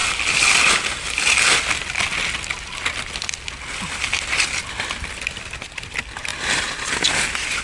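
Dry fallen leaves rustling and crackling as hands dig through the leaf litter to pull up a wild mushroom, with scattered small snaps. The rustling is loudest in the first couple of seconds, then softer.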